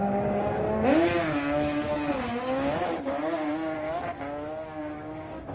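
Two drag-racing superbikes launching off the start line: the engines are held at high revs, then rise sharply about half a second in and waver through quick gear changes as the bikes pull away down the track. The engine sound then eases off into a steadier, quieter drone.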